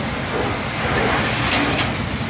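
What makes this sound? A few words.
hoist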